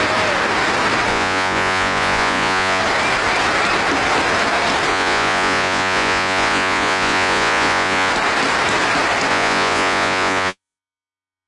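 A very large concert audience applauding, a steady, even clatter of many hands clapping. It cuts off abruptly near the end.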